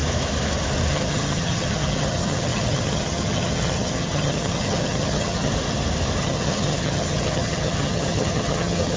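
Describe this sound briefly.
Claas Lexion 5500 combine harvester running under load while cutting dry tic beans with its Convio 770 belt header.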